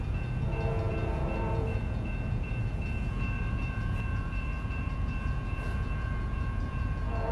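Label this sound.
train horn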